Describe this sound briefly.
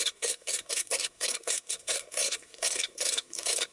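Kitchen knife chopping green onions finely on a wooden cutting board.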